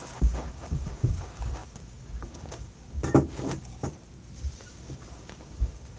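Handling noise close to a phone's microphone: irregular soft thumps, taps and clicks as small objects are moved about, with the loudest clatter about three seconds in.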